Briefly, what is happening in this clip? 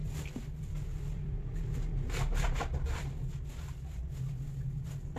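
Female cat growling low and steadily at the male.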